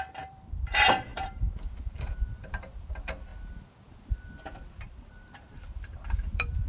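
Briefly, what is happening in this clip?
Hydraulic floor jack being worked under a pickup, its handle and pump mechanism clicking and knocking over and over as the front of the truck is lifted.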